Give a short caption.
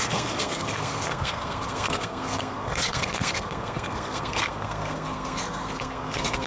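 Scattered sharp clicks and cracks over a soft rubbing of hands on cloth. They come singly.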